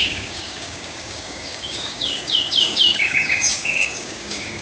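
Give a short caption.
Birds chirping and singing outdoors, many short calls and quick trills from more than one bird.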